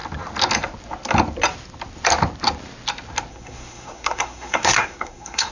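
A few irregular light clicks and knocks as a fishing reel is slid onto and seated in the metal reel clamp of an HD140 linewinder.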